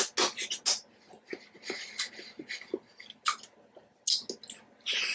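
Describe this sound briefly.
A person chewing soft, juicy ripe mango close to the microphone, with wet smacks and mouth clicks at irregular intervals.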